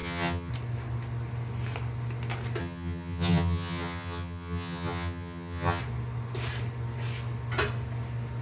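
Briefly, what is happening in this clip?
Scattered light clicks, knocks and plastic-packet handling of kitchen food preparation.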